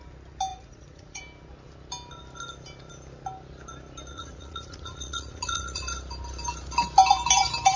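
Livestock neck bell clanking in single strokes about once a second, then jangling rapidly and louder for the last second and a half.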